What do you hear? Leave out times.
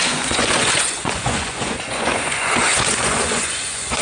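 Mountain bike riding fast down a dirt forest trail: tyres crunching over soil and snapping twigs.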